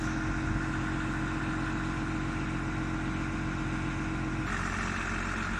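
Caterpillar DP150 diesel forklift engine running steadily, just after being started. About four and a half seconds in its tone shifts: the lower hum drops back and a higher hiss comes up.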